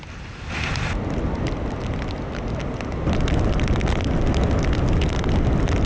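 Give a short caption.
Hurricane-force wind gusting hard across the microphone, a loud low buffeting that swells and drops in gusts.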